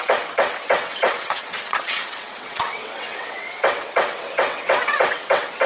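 Steady knocking strikes, about three a second, that stop for about two seconds in the middle before starting again.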